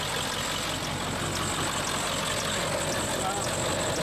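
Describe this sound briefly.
Ford F-350 turbo-diesel pickup idling steadily.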